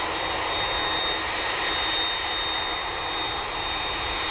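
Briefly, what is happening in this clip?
Jet engines of a three-engined widebody airliner running at taxi power.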